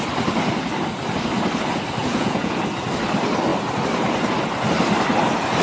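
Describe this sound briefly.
Passenger train coaches passing close by at speed: a steady, loud rush of steel wheels running on the rails.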